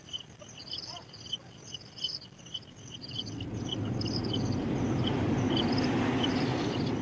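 Insects chirping in a fast, pulsing rhythm, several high chirps a second, while a rushing noise swells from about halfway through and becomes the loudest sound.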